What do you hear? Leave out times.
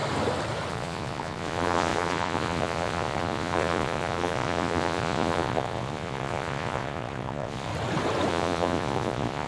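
Ocean surf: waves washing in and drawing back.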